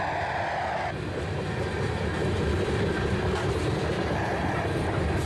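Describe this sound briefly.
Heavy coal gondolas of a unit coal train rolling past close by: a steady rumble and clatter of steel wheels on the rails, with repeated clicks as the wheels pass over the rail joints.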